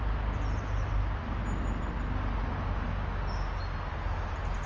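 A steady low rumble under an even hiss, with no distinct events.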